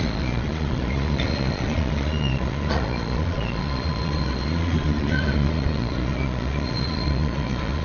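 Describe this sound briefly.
Coal hopper wagons of a long freight train rolling past on steel rails: a steady low rumble of wheels, with high wheel squeal coming and going.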